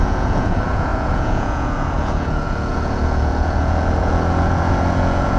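Zontes T310 single-cylinder motorcycle engine running steadily at cruising speed, under heavy wind rumble on the microphone, getting slightly louder near the end.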